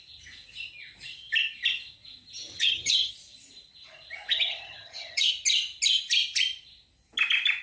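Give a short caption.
Caged kecial kombo (cucak kombo) singing in full voice: long, fast runs of high chirping notes, phrase after phrase, broken by short pauses.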